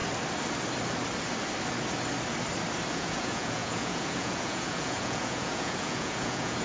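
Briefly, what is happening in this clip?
Steady hiss and hum of laboratory equipment fans and air handling, unbroken and even in level.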